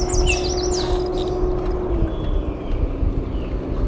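A distant motor hums steadily and drops slightly in pitch about two seconds in. Over it, birds give a quick run of descending chirps in the first second, with a low rumble throughout.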